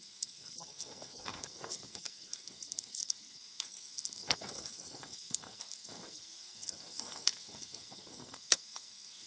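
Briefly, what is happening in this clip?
Wooden coffee table frame being handled on a workbench: scattered light knocks and clicks of wood and hands.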